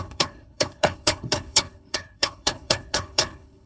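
Steel screwdriver levering against a brake pad and caliper piston in a front brake caliper, giving a quick run of sharp metallic clicks, about four a second, each with a slight ring, then a short cluster of clicks near the end. The piston is being pushed back to free the pads from the disc.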